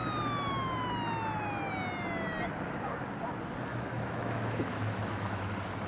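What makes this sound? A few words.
police siren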